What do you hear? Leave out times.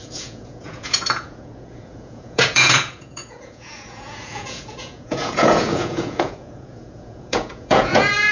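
Knocks and clatters of kitchenware.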